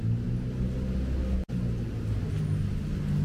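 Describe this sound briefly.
City street traffic: a steady low rumble.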